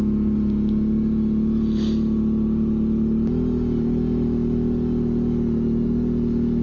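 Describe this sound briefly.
CF Moto CForce 1000 ATV engine running at a steady throttle while the quad is driven in two-wheel drive after its drive shaft broke.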